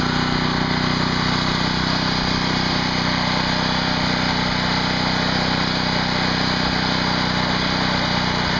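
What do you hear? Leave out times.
A small engine running steadily at one constant speed, its pitch neither rising nor falling.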